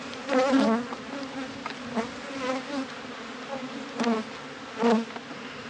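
A swarm of honey bees buzzing steadily around an opened hive, with several brief louder swells of buzzing.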